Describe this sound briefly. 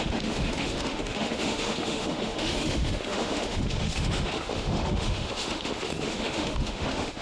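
Wind buffeting the microphone over the crunch and rattle of a Trek Marlin 5 mountain bike riding over rough gravel ground, a steady run of fine clicks and rumble without a break.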